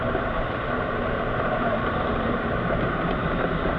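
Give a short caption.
Steady engine and road noise inside a Mitsubishi car's cabin while it is being driven.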